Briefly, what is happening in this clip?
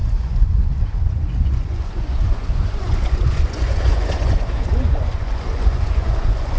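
Wind buffeting the microphone in a steady, gusting rumble, over sea waves washing against the rocks below.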